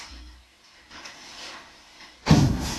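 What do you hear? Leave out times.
A large upholstered sofa cushion being shifted and laid onto a wooden sofa-bed frame: light knocks and fabric rustling.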